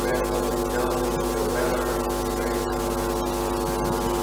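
Steady electrical mains hum, a stack of even tones holding level throughout.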